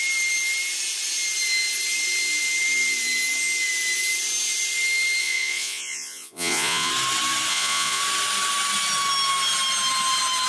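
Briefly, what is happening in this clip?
Davitec compact trim router running and cutting grooves in pallet wood: a steady high motor whine over cutting noise.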